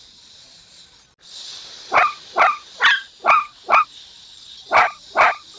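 Dog barking: eight short barks in two quick runs, five and then three, over a steady high hiss.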